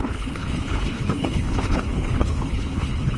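Mountain bike rolling along a dirt forest trail: a steady rumble of tyres and wind on the camera microphone, with scattered clicks and rattles from the bike.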